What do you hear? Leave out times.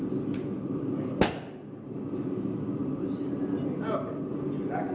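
Steady rushing roar of a propane gas forge burner.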